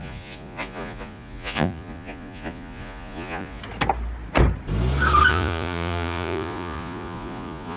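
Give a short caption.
Keys jingling and scattered clicks.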